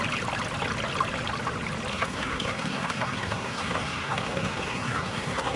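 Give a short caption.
Running water trickling steadily, an even splashing hiss without pauses.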